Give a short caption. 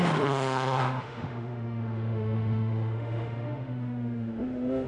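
Rally cars at full throttle, their engines revving up through the gears with a sharp drop in pitch at each shift. Several passes follow one after another.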